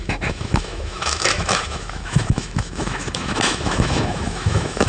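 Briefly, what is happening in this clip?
A barber's cape and paper neck strip being handled and pulled away at the neck: rustling, crinkling and tearing.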